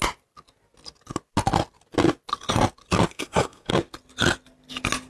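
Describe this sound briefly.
Hard ice being bitten off and chewed: a long run of sharp cracks and crunches.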